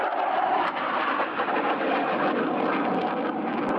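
Jet noise from a MiG-29 Fulcrum fighter's twin Klimov RD-33 turbofans in display flight overhead: a loud, steady rush that deepens slightly toward the end. A sharp click sounds just before the end.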